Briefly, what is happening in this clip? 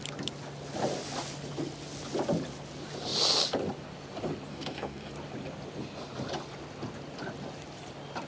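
Choppy water slapping and lapping against a small aluminum fishing boat's hull in irregular knocks and splashes, over a steady low hum.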